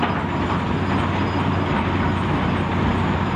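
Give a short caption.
Heavy quarry machinery running steadily: a Lokotrack LT125 mobile jaw crusher crushing rock and a CAT 374FL hydraulic excavator working beside it, heard as one constant loud drone with a steady whine in it.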